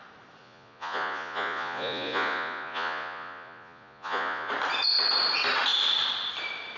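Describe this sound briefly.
Table tennis ball being hit back and forth: runs of sharp clicks as it strikes the bats and the table, in several short rallies separated by pauses.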